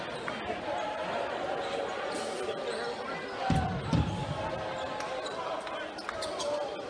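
Echoing arena sound of a live college basketball game: a steady hubbub of crowd voices in the hall, with the ball bouncing on the hardwood court. Two heavy low thumps come a little past halfway.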